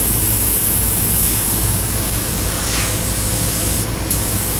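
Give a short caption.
Double-action suction-feed airbrush hissing as it sprays paint.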